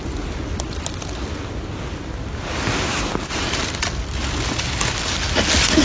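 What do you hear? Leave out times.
Dry pine needles, leaves and twigs crunching and crackling.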